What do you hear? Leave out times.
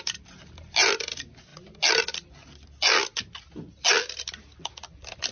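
Clear packing tape being pulled off its roll and wound around a bundle of cardboard firework tubes.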